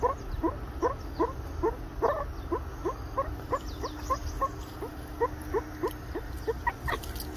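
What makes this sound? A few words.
meerkat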